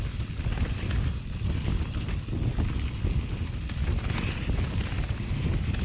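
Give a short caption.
Mountain bike rolling fast down a dirt trail: a steady low rumble of wind on the action camera's microphone and tyres on dirt, with frequent small knocks and rattles from the bike over bumps.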